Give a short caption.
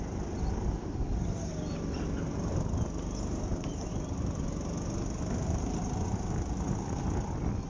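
Racing go-kart at speed.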